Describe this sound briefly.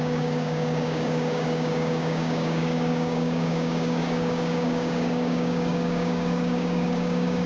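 VAZ 2103 1.5-litre inline-four engine, detuned with double head gaskets, pulling under load on a chassis dyno: its note climbs slowly and steadily as the revs rise.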